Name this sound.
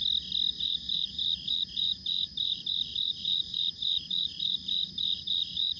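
cricket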